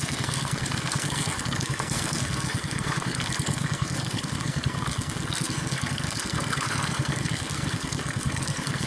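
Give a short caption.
Shallow water running and trickling steadily through a muddy channel, beside a bamboo fish trap.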